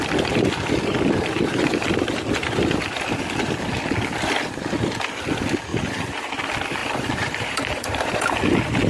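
Bicycle riding along a bumpy dirt trail: tyres rolling and crunching over the ground, with the bike rattling. A few sharp clicks come near the end.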